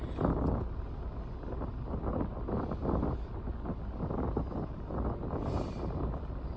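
Steady low rumble inside a parked car's cabin, with rustling on the phone's microphone.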